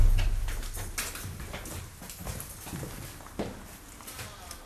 Vilnius, Lithuania, night excusion in Lukiskiai prison
Night walk in recently closed Lukiskiai prison. Interrogation/interview room. Recorded with Sennheiser ambeo headset.